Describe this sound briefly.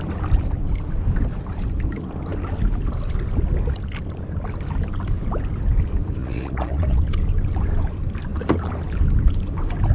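Wind buffeting the microphone in a steady low rumble, over frequent short splashes and drips of water from a kayak paddle being worked against a headwind.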